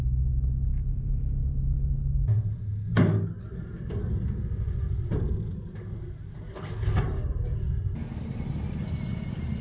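Steady low engine drone from inside a moving vehicle's cab, cut off abruptly about two and a half seconds in. Rougher vehicle noise with several sharp knocks follows, the loudest about three seconds in.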